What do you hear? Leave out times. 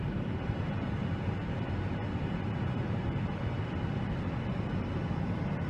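Jet airliner cabin noise in flight: the steady rush of the engines and airflow heard from a window seat beside the wing, with a faint steady high tone over it.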